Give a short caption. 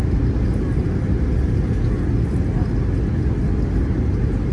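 Cabin noise of an Airbus A321neo on approach with flaps extended: a steady, loud low rumble of engines and airflow.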